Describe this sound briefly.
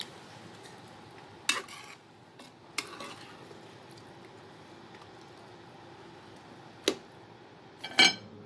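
Metal ladle clinking against the side and rim of a metal cooking pot while stirring a simmering soup: a few sharp, separate knocks.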